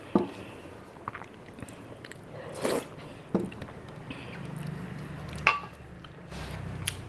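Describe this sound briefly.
Close-miked eating sounds from a person eating rice and fish curry by hand: sharp, wet mouth smacks and slurps, irregularly spaced, as she licks curry from her fingers and from the plate, with chewing in between.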